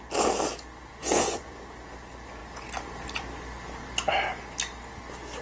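Jjapaguri noodles slurped up from a bowl in several loud bursts during the first second and a half, then quieter chewing with a few short clicks and smacks.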